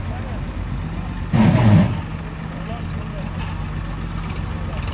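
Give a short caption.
A heavy truck engine idling steadily, with people's voices in the background.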